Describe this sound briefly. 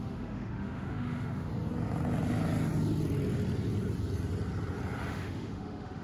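Highway traffic passing close by, a steady stream of cars, vans and trucks with engine and tyre noise.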